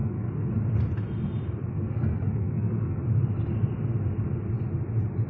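Steady low rumble of engine and road noise inside the cabin of a Hyundai Grand i10 Nios on the move. The freshly rebuilt petrol engine runs smoothly, with no knock or other odd noise.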